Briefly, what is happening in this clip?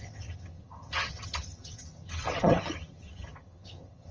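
Coconut palm leaflets being stripped from their midribs by hand and knife for a tingting broom: scattered rustling, tearing and scraping of the leaves.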